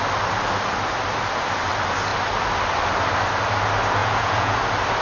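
Steady outdoor background noise with a low rumble, and a few faint, brief, high-pitched bird chirps.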